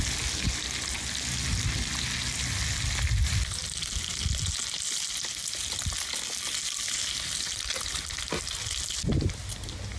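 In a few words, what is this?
frying bacon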